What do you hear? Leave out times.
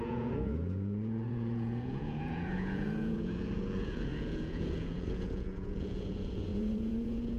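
BMW E36 engine driven hard in drift practice.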